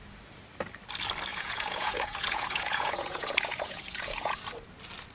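A stream of water poured into a metal pot of blue jelly mixture, splashing as it fills, starting about a second in and stopping shortly before the end.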